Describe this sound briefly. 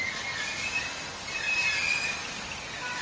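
BNSF covered hopper cars of a grain train rolling slowly past, their wheels squealing in high, wavering tones that rise and fade over the steady rumble of the cars.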